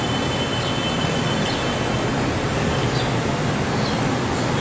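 Steady background noise, an even hiss and rumble, with a few faint light clicks.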